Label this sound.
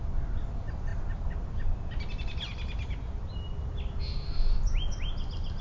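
bird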